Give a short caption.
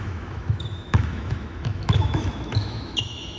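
Basketball bouncing repeatedly on a hardwood gym floor during dribbling, with frequent short high-pitched squeaks of sneakers on the wood as players cut and stop.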